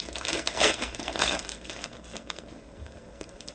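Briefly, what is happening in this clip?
Crinkling and tearing of plastic trading-card pack wrappers from 2018-19 Panini Prizm basketball retail packs being ripped open and handled.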